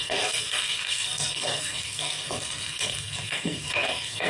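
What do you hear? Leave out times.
Chopped onions frying in hot oil in a non-stick kadai, sizzling softly while a wooden spatula stirs them.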